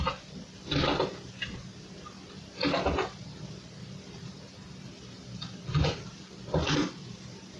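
Computer keyboard keys pressed in short clusters of sharp clacks, a few keys at a time with pauses between, as numbers are typed in.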